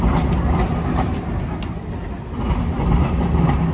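Trams at a busy junction stop: a steady low rumble with a few light clicks as a tram rolls across the junction.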